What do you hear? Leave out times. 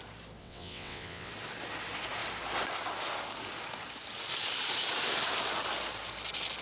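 Giant slalom skis carving turns on hard-packed snow: a run of scraping swishes, one per turn, growing louder as the skier nears.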